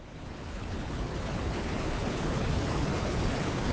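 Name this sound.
waterfall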